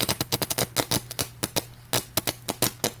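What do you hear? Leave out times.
Electric arc in a homemade arc furnace over molten rock salt: a loud, crackling buzz over a steady low hum, cutting out briefly several times.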